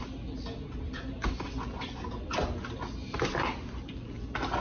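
Hands mixing seasoned raw pork chops in a disposable aluminium foil pan: the thin foil crinkles and knocks irregularly, about half a dozen short sharp sounds.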